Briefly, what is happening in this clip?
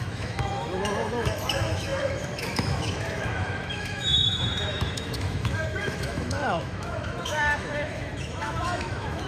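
Basketball being dribbled and bouncing on a hardwood gym court during a game, a run of repeated thuds, with players and spectators calling out around it in the gym.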